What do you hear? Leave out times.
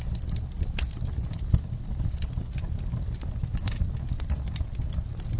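Log fire burning in a fireplace.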